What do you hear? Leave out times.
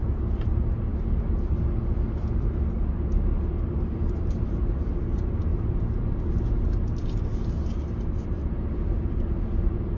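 Car driving at highway speed: a steady low rumble of tyre, road and engine noise that does not rise or fall.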